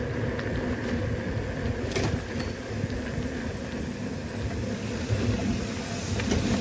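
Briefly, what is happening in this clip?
Steady rumble of a slow ride along a narrow paved road: tyres rolling and wind on the microphone.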